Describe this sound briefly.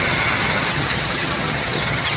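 Wind rustling through bamboo leaves in a steady hiss, with faint bird chirps.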